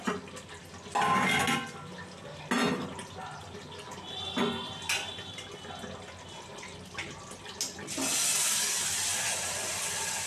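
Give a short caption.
A metal ladle scrapes and knocks against an aluminium pressure cooker while stirring mutton curry, in irregular clattering strokes, after the cooker lid clanks as it is lifted off.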